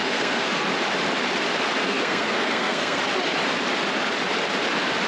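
Fast-flowing mountain river rushing over rapids: a steady, even noise of running water.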